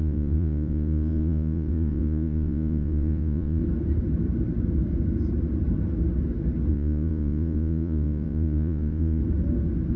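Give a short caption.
Cabin noise of a Boeing 737-700 taxiing: a steady low rumble from its CFM56 engines at taxi power and the airframe rolling, with a faint steady whine.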